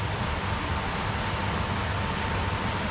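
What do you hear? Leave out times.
Steady rush of a flowing river, with a few short light clinks.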